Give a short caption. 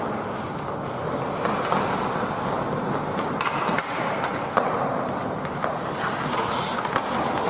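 Skate blades scraping and carving on the ice, with scattered sharp clicks of hockey sticks on the puck and ice, over a steady rink hiss.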